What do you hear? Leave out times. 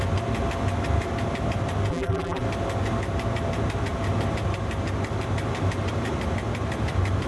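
Steady running noise in the cab of an FS E.656 electric locomotive moving slowly: a low hum and rumble.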